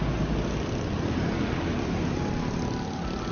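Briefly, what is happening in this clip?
Street traffic: cars and motorbikes passing close by in a steady stream of engine and tyre noise.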